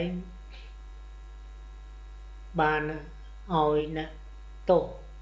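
A man speaking Khmer in short phrases with long pauses between them, over a steady low electrical mains hum that stays underneath throughout.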